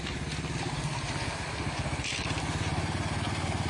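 Small motorcycle engine running at low speed, a steady throbbing beat, as the bike moves through a flooded street. A brief loud burst of noise cuts in a little over two seconds in.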